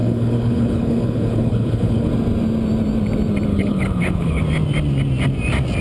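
Onboard sound of a ParkZone Radian electric RC glider flying under power: the electric motor and propeller give a steady hum over a rush of wind, and the hum's pitch drops slightly about five seconds in.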